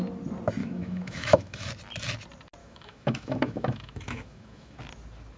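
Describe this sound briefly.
Cleaver chopping vegetables such as yardlong beans and bitter melon on a wooden chopping board: scattered knocks of the blade on the wood.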